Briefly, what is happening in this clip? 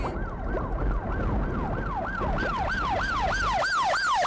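A siren yelping.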